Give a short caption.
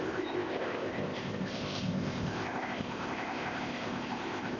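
Five diesel locomotives running light as one consist (three EL class units, GM10 and 42103) pass close by, engines running, with wheels clacking over rail joints now and then.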